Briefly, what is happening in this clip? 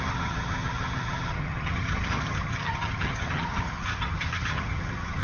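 Cummins 6BT diesel of an Oshkosh plow truck running, its revs rising and falling, as the plow blade shoves a log aside.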